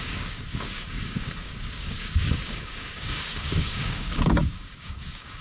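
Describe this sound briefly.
Blanket and clothing rustling as a person shifts about on a padded van bed.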